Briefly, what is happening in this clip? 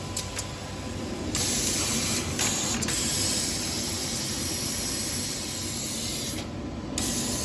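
A ceramic-processing carousel machine running with a steady hiss and machine noise, with scattered light clicks.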